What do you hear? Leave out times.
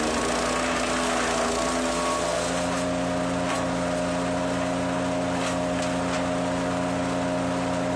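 Wood chipper running steadily.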